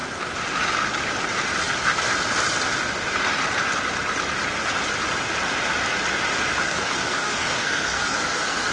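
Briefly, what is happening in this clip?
Gentle surf washing over shoreline rocks, a faint steady hiss with small swells.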